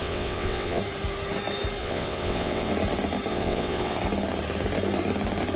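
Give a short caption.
Electric hand mixer running steadily, its twin beaters whipping cream in a stainless-steel bowl.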